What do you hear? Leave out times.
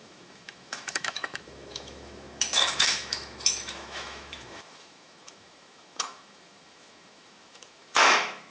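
Hand tools working on small metal parts: scattered metallic clicks and clinks, including a ratchet wrench turning a three-jaw gear puller.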